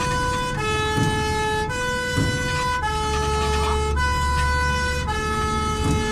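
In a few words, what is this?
fire engine siren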